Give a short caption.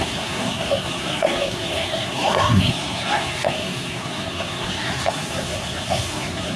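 Knife and cleaver chopping green papaya on a wooden chopping board: sharp single knocks at irregular intervals, about a dozen in all. Chickens cluck in the background.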